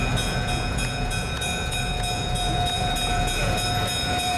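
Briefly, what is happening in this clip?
Burlington EMD E5 diesel passenger locomotive with its streamlined train passing close at speed: a loud, steady engine and rolling-wheel rumble with a fast, regular clicking of the wheels. Several steady high tones ride over it.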